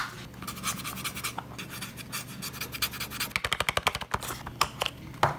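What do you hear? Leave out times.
Hands handling a Redmi 10 phone's cardboard retail box and its contents: irregular scratching and scraping of card and plastic.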